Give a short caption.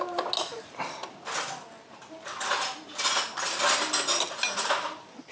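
Metal hand tools and small parts clinking and clattering, a run of short, sharp knocks throughout.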